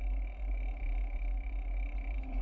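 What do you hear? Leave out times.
Wind buffeting the microphone of a camera on a moving bicycle: a steady heavy low rumble, with rolling road noise and a few sharp clicks.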